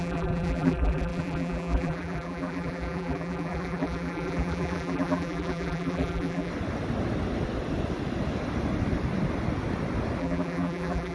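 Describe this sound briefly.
Surf washing onto a sandy beach, a steady wash of noise, with wind buffeting the phone's microphone.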